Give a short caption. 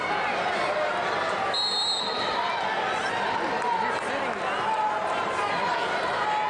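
Crowd of spectators and coaches shouting over each other in a large echoing gym during a wrestling bout.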